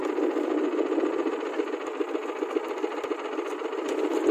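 Small boat engine running steadily with a fast, even chugging.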